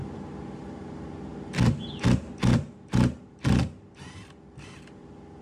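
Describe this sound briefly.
Power drill with a screwdriver bit backing out the rusty screws of a speaker's driver rings, running in repeated short spurts.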